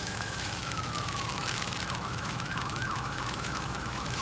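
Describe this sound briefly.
Emergency-vehicle siren: a slow wail that falls, rises and falls again.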